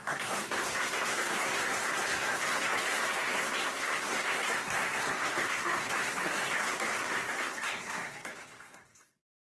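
Audience applauding: many hands clapping together, starting just after the last bell chord dies away, fading out near the end and then cutting off to silence.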